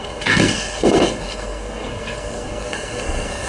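Grundfos Alpha HWR hot water recirculation pump running with a low steady hum, two short knocks about half a second apart near the start, the second a quick rattle. Typical of the pump just filled with water and still purging air from the line.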